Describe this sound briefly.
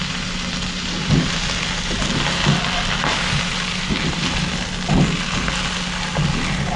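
Halved eggplants stuffed with spice paste sizzling steadily in hot oil in a nonstick wok, with a silicone spatula now and then knocking and scraping against the pan as they are pushed into place.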